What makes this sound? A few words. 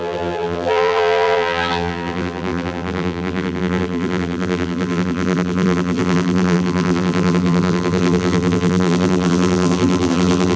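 steam train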